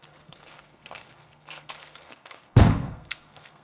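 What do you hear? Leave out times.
Footsteps on a leaf-strewn gravel path.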